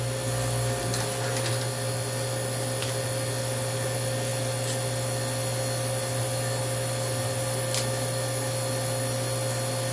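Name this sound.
freezer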